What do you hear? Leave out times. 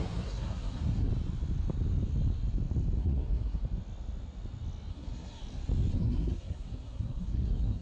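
Small quadcopter's propellers whining as it hovers and turns, their pitch wavering with the stick inputs, under a loud, uneven low rumble.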